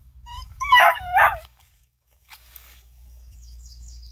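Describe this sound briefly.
Black and tan coonhound puppy crying: a few short rising whines.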